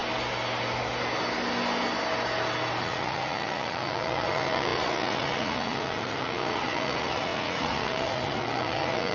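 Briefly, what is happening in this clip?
Hart Pet Grade upright vacuum cleaner running steadily while pushed over carpet, an even motor hum at constant pitch.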